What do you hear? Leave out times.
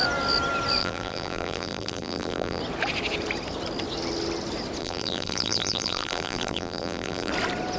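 Countryside ambience.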